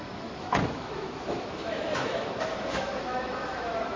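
Indistinct background voices of people talking in a busy indoor space, with one sharp knock about a second in and a few lighter clicks about two to three seconds in.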